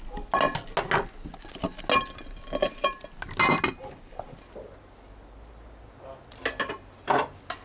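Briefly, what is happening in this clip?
Ceramic plates, dishes and cutlery clinking and knocking on a table as food is handled and served.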